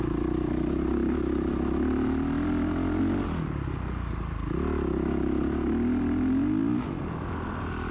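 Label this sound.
motorcycle engine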